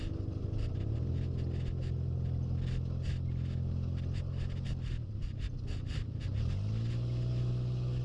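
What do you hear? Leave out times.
Off-road buggy engine running while driving.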